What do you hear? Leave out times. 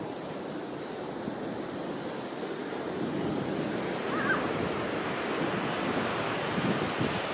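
Steady wash of ocean surf, with wind buffeting the microphone in irregular gusts.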